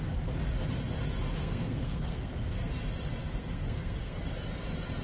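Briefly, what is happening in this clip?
Freight train of covered hopper cars rolling past: a steady, continuous rumble of steel wheels on the rails.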